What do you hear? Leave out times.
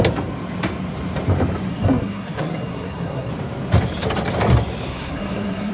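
Mack LR garbage truck running while its Curotto-Can automated arm works.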